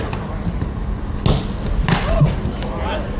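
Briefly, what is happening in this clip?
Footballs struck hard in shooting practice.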